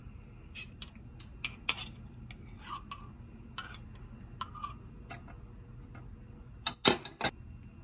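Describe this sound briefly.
Metal spoons clinking and tapping against a plastic measuring cup as sauce ingredients are spooned in and stirred: scattered light clicks.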